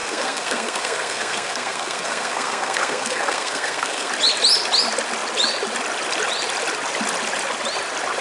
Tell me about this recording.
At a part of the Utsunoya pass that runs along a river there was a particular bend where I suddenly heard this chorus of frogs that I hadn’t heard until this point. After recording for only a minute I was interrupted by a local who asked what I was doing. Her name is Hinata and she invited me around to her house for tea, but I eventually ended up staying for the night. Returning to the bend in the river the next morning the frogs were still singing so I made a longer recording. What I found interesting is that I did not hear this kind of frog even once for the remainder of my journey along the Tōkaidō; what I’d like to believe (perhaps a little naively) is that someone who like me has walked the entirety of the Tōkaidō would be able to listen to this recording and know exactly where it was taken.